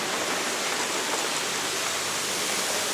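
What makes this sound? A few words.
monorail train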